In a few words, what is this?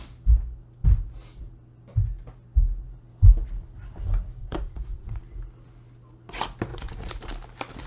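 plastic wrap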